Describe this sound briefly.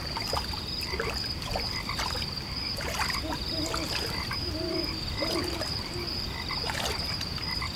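Frogs croaking in short runs of repeated calls over a low, even background hiss.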